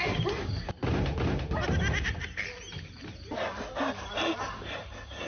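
Frightened shouting and wailing voices. There are two heavy thuds, about half a second in and again about one and a half seconds in, from a door being slammed shut.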